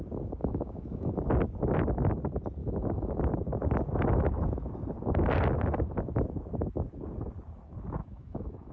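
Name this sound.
wind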